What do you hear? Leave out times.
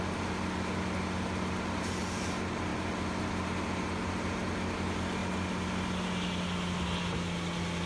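Large sawmill running.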